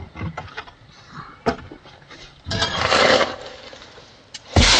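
A long-handled tool scraping and pushing through a pile of sand and cement mix: a sharp knock a little before two seconds in, then two scraping strokes, one about three seconds in and a shorter, louder one near the end.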